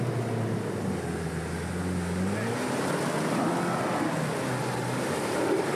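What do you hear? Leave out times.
Land Rover Defender 90 P300's 2.0-litre turbocharged four-cylinder petrol engine revving up and down under load as the SUV drives through a muddy, water-filled rut, with a steady rush of mud and water splashing under the tyres.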